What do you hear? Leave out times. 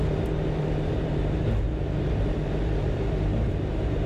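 An engine running steadily at a constant speed: a loud, even low drone with a steady hum.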